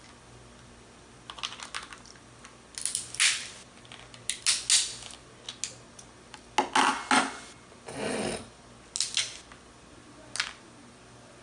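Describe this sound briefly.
Cooked crab leg shells being cracked and snapped apart by hand and picked with a crab fork: a few sharp crackling snaps.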